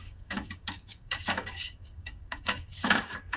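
Irregular light clicks and taps of wiring and parts being handled in a milling machine's electrical control panel, over a faint steady low hum.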